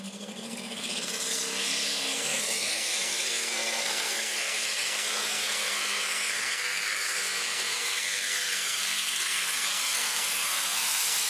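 Modified-class pulling tractor's engine revving up from idle about half a second in, then running flat out under the load of the pull. The sound is loud and steady, with a high whine rising above it.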